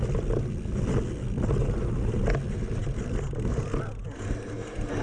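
Wind buffeting a bike-mounted action camera's microphone, together with the rumble and rattle of a mountain bike's knobby tyres and frame rolling fast over a dirt forest trail, with a few sharp clicks from roots and stones. It eases a little near the end as the bike slows.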